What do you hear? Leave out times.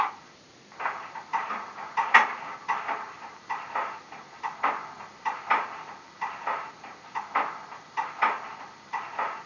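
Model Class 08 shunter's sound decoder playing the diesel engine idle through a LokSound micro and a small 20x20x7 mm speaker.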